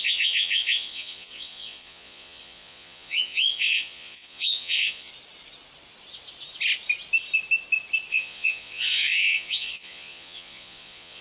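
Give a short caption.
Songbirds singing and calling.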